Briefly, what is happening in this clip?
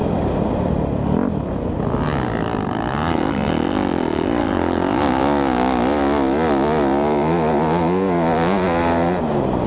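2017 Yamaha YZ250F's four-stroke single-cylinder engine heard from on board while it is ridden hard, its pitch rising and falling over and over as the throttle is opened and closed through the gears.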